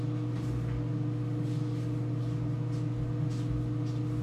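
Steady low electrical hum with a few faint brief noises over it.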